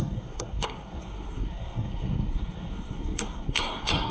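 A hammer striking a steel anchor bolt, driving it through a metal bracket into a drilled hole in a concrete wall. There are sharp metallic strikes: a few in the first second, then after a pause of about two and a half seconds, four quicker, louder blows near the end.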